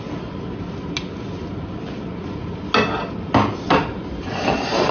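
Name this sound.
spatula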